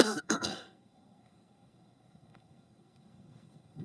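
A person close to the microphone coughs twice in quick succession, within the first second.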